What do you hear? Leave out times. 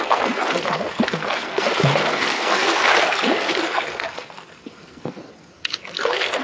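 Water sloshing and splashing in four long bouts with quieter gaps between them, in the brown floodwater of a swollen river.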